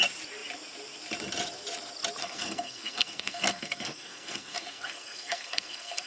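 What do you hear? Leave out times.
Irregular light clicks and taps, with insects chirring.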